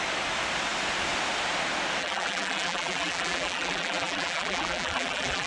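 Steady rush of water from the Marmore Falls, a tall man-made cascade, its flow newly let through at the opening of the falls.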